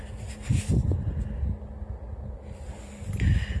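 Low wind rumble on the microphone, with a soft rustle about a second in and another near the end.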